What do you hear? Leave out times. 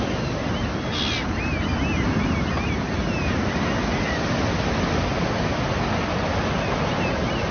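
Sea surf: waves washing ashore continuously.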